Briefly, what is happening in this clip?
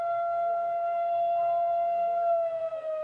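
Fire department warning sirens sounding the alert for a structure fire call.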